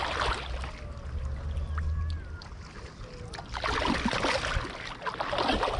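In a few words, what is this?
paddle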